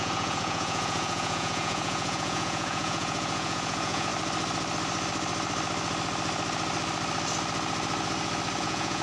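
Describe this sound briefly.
The 16.5 HP single-cylinder direct-injection diesel engine of a plastering machine running steadily, with a fast, even knocking beat.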